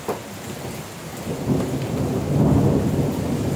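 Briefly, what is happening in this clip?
Steady rain falling, with thunder rumbling.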